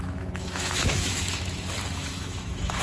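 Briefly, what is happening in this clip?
Handling noise from a handheld phone moving through grapevine leaves.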